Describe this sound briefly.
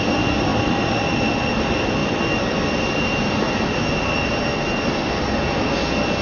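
Boeing 767-300ER's twin turbofan engines running as the airliner rolls out after landing: a steady rush with a high whine over it.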